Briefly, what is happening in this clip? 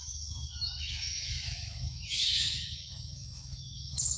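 Forest ambience: a steady high insect drone, with a bird calling repeatedly in short falling whistles.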